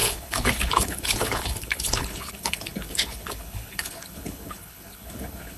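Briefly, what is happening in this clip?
Wet, sticky squelching and slapping of hands kneading a raw octopus in flour in a stainless steel bowl, squeezing off its slime.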